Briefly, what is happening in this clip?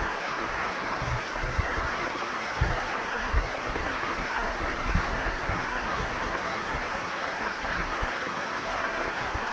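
Steady rush of a shallow mountain stream flowing over rocks, with occasional low thumps of wind buffeting the microphone.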